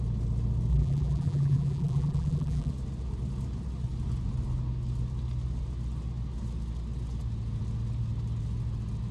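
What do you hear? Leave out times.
BMW M550i's twin-turbo V8 running under light load in city driving, with tyre noise from a wet road.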